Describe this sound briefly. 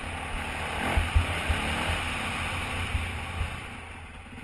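Dirt bike engine revving up and easing off again and again while riding, mixed with rushing wind noise on the helmet-mounted microphone.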